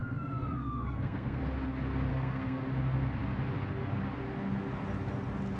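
An emergency vehicle's siren wailing, its pitch falling over the first second. It is followed by a steady rushing noise with low, steady droning tones underneath.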